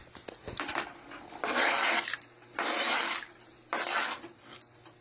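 A knife blade scraping raw chicken pieces off a cutting board into a pot of broth, in two scraping strokes near the middle, with a few sharp knocks of the knife on the board or pot.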